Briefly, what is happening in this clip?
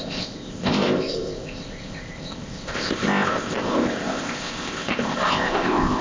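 Large pot of curry boiling and bubbling over a wood fire, with a few sharp metal clanks.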